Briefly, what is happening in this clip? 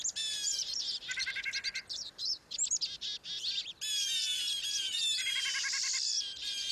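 Busy bird-feeder soundscape of overlapping calls from four species: pine siskins, black-capped chickadees, a nuthatch and a blue jay. The siskins make many varied twitters and wheezy notes.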